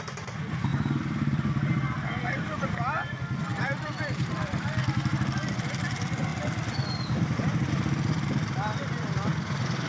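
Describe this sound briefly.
Several small motorcycles running together at low speed in a procession, their engines making a steady hum, with people shouting over them.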